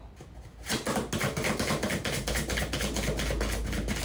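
A deck of tarot cards being shuffled by hand: a fast, continuous run of card clicks and flutter that starts about a second in.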